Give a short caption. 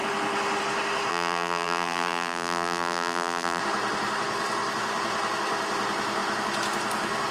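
Milling machine running steadily with an even hum, its spindle feeding a cutter into a hole in a small metal part to cut a chamfer.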